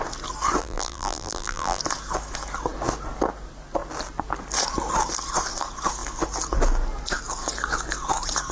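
Close-miked crunching and chewing of a crisp pink corn-cob-shaped treat: many sharp, irregular crackles as pieces are snapped off and bitten.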